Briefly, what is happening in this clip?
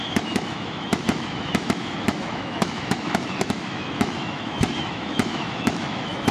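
Aerial fireworks bursting in quick, irregular succession.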